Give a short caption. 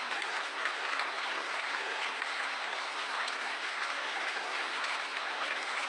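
Hail pelting a wooden deck and flowerpots: a dense, steady patter of countless small impacts.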